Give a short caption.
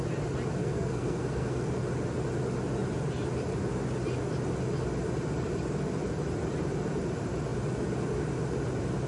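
Steady cabin noise inside a McDonnell Douglas MD-88 in flight: a loud, even rush of airflow over the fuselage with the low drone of its tail-mounted Pratt & Whitney JT8D turbofans and a steady low hum.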